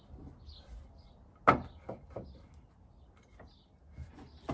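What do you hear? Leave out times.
Knocks and taps on a timber climbing frame as it is handled.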